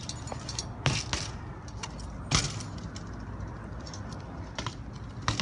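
Fixed-gear bike rattling as it is ridden and hopped along a concrete curb, its chain and parts jangling, with about four sharp knocks as the wheels land on or strike the curb, the loudest about halfway through.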